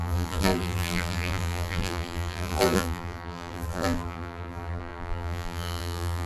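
Water splashing and trickling off a scaffold pole as it is hauled out of a canal onto the bank, with a few sharp knocks and scrapes of the metal pole about a half, three, and four seconds in.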